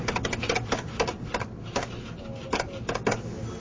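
Buttons on a desk phone's keypad pressed in quick, irregular succession while a number is dialled. They sound as a run of about fifteen sharp clicks over some three seconds.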